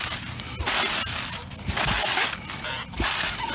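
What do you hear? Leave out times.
Plastic air-pillow packing crinkling and rustling as it is pushed about inside a cardboard box, in several irregular bursts.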